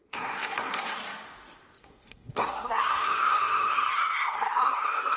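A woman screaming in fright at a jump scare: one long, high-pitched scream that holds steady, then wavers and breaks near the end. It is set off by a sudden loud burst of noise that fades over about two seconds, followed by a sharp knock.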